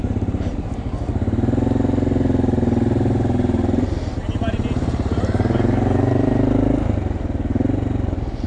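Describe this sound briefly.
Motorcycle engine running as the bike pulls away from a stop and rides on, its pitch rising and falling a few times as it goes through the gears.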